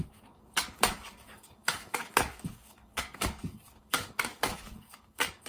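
Tarot deck being shuffled overhand by hand: cards slapping into the pile in short, irregular clicks, about three a second.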